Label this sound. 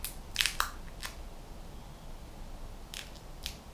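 plaster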